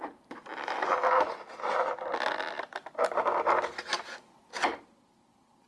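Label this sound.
plastic packaging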